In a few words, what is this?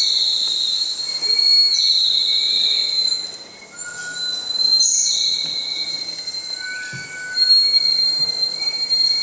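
whistle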